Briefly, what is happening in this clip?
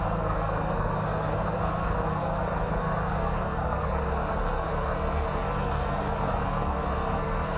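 Multirotor drone's motors and propellers running steadily, picked up by the camera on board, with a low, unsteady rumble underneath.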